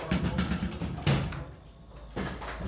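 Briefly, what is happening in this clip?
Foosball table in play: rapid clacks of the plastic men striking the ball and of the rods knocking against the table.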